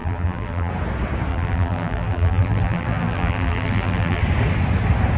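Steady engine and road noise of a vehicle being driven at low speed, a low rumble that grows slightly louder toward the end.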